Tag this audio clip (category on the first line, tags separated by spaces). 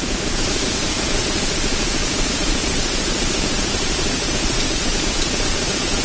Soundscapes > Nature
weather-data nature phenological-recording natural-soundscape Dendrophone modified-soundscape alice-holt-forest sound-installation raspberry-pi field-recording artistic-intervention soundscape data-to-sound